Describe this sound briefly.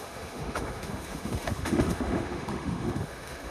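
A bicycle rolling over wet pavement: a steady noisy rush of tyres and wind on the microphone, with occasional clicks and knocks from the bike.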